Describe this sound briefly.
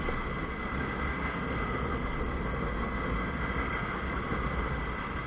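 Honda CBF 125's single-cylinder engine running under steady wind and road noise on a moving motorcycle, picked up by an action camera's microphone, with a faint steady high whine throughout.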